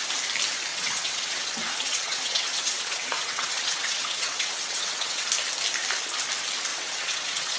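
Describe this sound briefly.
Steady soft rain: an even high hiss with many scattered, sharp drop ticks close to the microphone.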